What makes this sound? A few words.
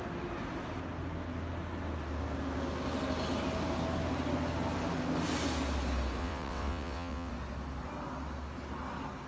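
traffic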